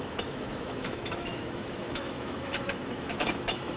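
Metal parts of a gyroplane rotor head clicking and clinking as they are handled and fitted onto the roll-and-pitch block. The clicks are short and scattered, with the two loudest a little after three seconds in.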